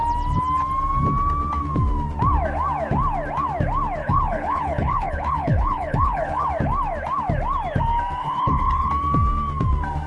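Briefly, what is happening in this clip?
Police car siren in fast yelp mode, switching several times to pairs of slow rising sweeps before returning to the yelp, over the low rumble of the car travelling at motorway speed.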